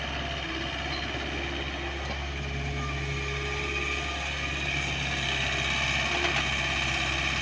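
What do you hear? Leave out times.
Kobelco mini excavator's diesel engine running steadily.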